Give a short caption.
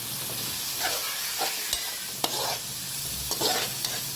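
Sliced onion, tomato and garlic sizzling in hot oil in a wok while a metal spatula stirs them, scraping and clinking against the pan many times. A steady low hum runs underneath.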